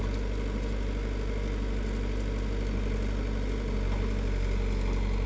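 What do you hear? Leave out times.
Caterpillar 424B backhoe loader's diesel engine running steadily while the backhoe digs through brush, with a few short sharp cracks.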